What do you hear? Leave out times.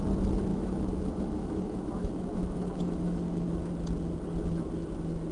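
Cabin noise of a Boeing 737-800 taxiing: the CFM56-7B engines running at idle, a steady rumble with a hum whose pitch drifts slightly lower.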